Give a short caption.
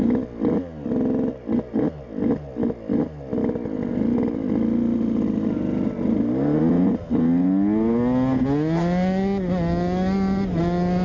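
Yamaha YZ125 two-stroke single-cylinder motocross engine heard on board while riding.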